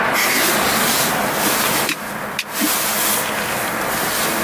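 Steady rushing noise inside a car cabin, broken by two sharp clicks about half a second apart a little after two seconds in.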